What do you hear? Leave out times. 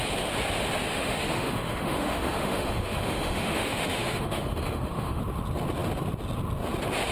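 Wind rushing over the microphone of a camera on a moving road bike, with tyre noise on pavement.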